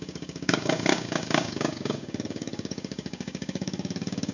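Quad bike engine idling with a steady, fast pulsing beat, with louder, rougher bursts of engine noise about a second in and again near the end.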